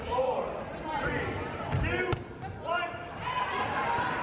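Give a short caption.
Rubber dodgeballs bouncing and thudding on a hardwood gym floor, with several sharp impacts, over a steady din of players' voices echoing in a large gym.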